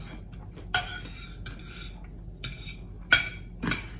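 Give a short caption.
Metal fork clinking and scraping on a plate: a handful of short, sharp clinks.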